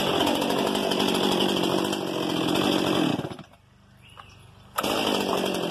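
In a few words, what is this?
chainsaw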